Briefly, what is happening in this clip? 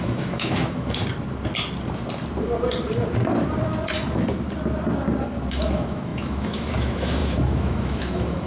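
Two people biting and chewing fried momos, with many short clicks and taps of forks on steel plates scattered among the mouth noises.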